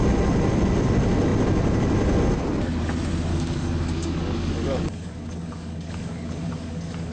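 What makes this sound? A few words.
engine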